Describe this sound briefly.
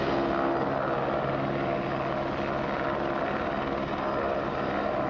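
Eurocopter AS350-type light helicopter flying low past.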